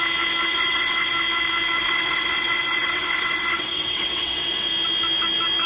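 Mazak Integrex mill-turn machine's spindle driving a quarter-inch four-flute carbide end mill, helically milling screw counterbores in 4340 steel. It gives a steady whine of several tones. The tone changes about three and a half seconds in, and a pulsing tone joins near the end.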